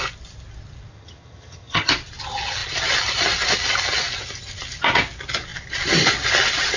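Packaging crinkling and tearing as small dip powder containers are taken out of a box, with two sharp clicks, about one and a half seconds in and about four and a half seconds in.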